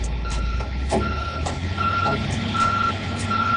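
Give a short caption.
Volvo G710 motor grader reversing.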